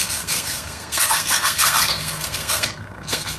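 A few short scuffing and scraping sounds, spread out over a few seconds, from footsteps on pavement and a chainsaw being handled and lifted off the ground.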